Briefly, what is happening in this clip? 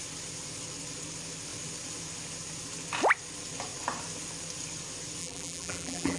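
Steady sizzling of octopus, zucchini and cherry tomatoes in a frying pan on a lowered gas flame.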